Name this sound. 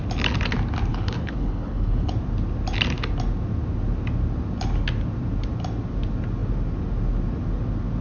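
computer mouse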